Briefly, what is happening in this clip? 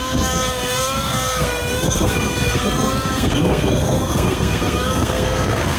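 Align 700XN nitro RC helicopter's glow engine and rotor running hard through aerobatics.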